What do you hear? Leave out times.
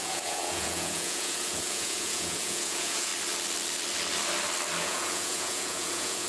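Pressure washer running steadily: the water jet hisses as it blasts caked grass off the underside of a steel lawnmower deck, over the steady hum of the washer's pump.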